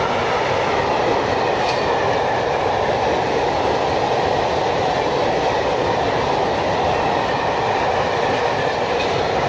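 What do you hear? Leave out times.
A freight train's loaded coal hopper wagons rolling past close by, their wheels running on the rails with a steady, loud rumble and rattle.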